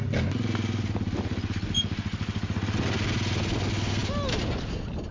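Sierra 700R rally car's engine idling close by, a steady low hum with a fast, even pulse through the middle.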